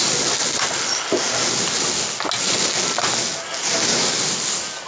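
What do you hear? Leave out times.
Paint roller on an extension pole rolling wet paint across a ceiling: a soft, sticky hiss that swells and fades with each stroke, with a few sharp clicks along the way.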